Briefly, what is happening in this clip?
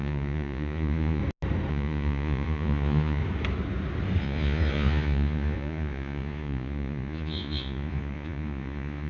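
Steady low rumble of a car's engine and tyres heard from inside the cabin while driving.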